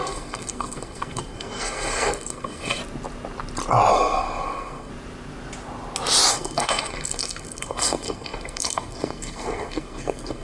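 Close-miked eating of spicy instant black bean noodles: wet chewing and mouth smacks throughout, with a louder slurp of noodles about six seconds in.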